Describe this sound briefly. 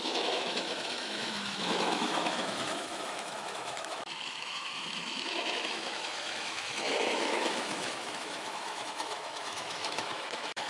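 A 009-scale model locomotive running on the track: the small electric motor's whir with wheel and rail noise, swelling louder and fading several times as the train passes nearer and farther.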